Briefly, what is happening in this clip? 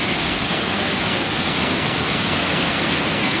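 Trümmelbach Falls, a glacier-fed waterfall inside the mountain, rushing down its rock chute in a loud, steady hiss of water.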